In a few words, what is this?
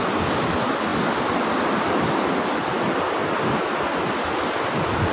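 ocean waves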